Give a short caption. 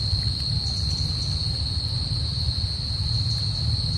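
Insects droning in one steady high-pitched note over a low steady rumble, with a few faint clicks scattered through.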